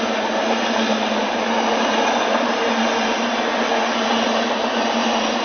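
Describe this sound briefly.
Container freight train passing at speed: a steady rushing noise of the wagons' wheels rolling on the rails.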